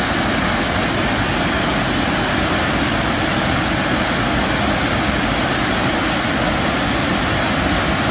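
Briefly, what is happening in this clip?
Water pouring over a concrete dam spillway and weir gates into a churning pool below: a steady rush of whitewater.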